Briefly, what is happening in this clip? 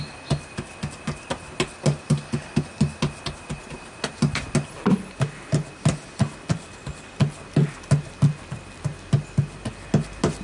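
Flatbread dough being handled on a cloth-covered table: faint soft pats and taps.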